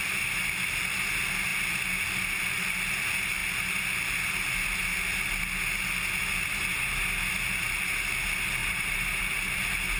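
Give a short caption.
Cessna 182 single-engine light aircraft in flight: its piston engine and propeller drone steadily, with an even hiss, and no change in pitch or level.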